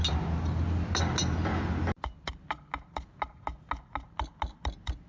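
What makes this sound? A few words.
mortar and pestle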